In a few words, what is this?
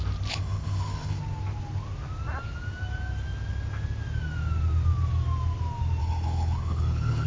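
siren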